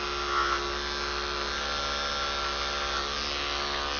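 Electric pet grooming clippers with a number 10 blade running with a steady hum while clipping the short hair under an Airedale terrier's ear.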